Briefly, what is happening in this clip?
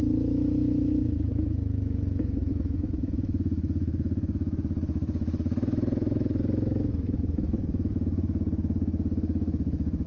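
Yamaha Raptor 700R sport ATV's single-cylinder four-stroke engine running under way, its revs rising and falling with the throttle.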